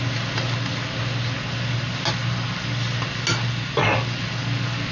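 Instant noodles boiling in a pot on a stove over a steady low hum, with three sharp clinks of kitchenware, the loudest about four seconds in.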